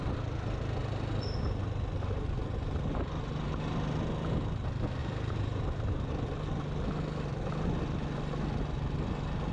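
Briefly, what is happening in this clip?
A vehicle driving on the road: a steady low engine hum under continuous road and wind noise, holding an even speed.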